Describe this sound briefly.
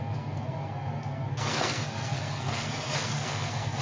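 A steady low hum runs throughout, under intermittent rustling of plastic bags.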